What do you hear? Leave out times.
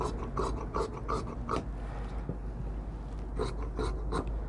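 Tailoring scissors cutting through shirt fabric.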